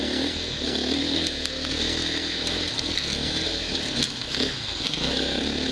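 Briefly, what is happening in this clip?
Off-road motorcycle engine ticking over quietly.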